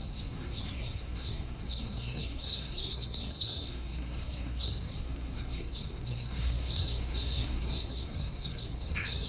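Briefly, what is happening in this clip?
Small garden songbirds chirping.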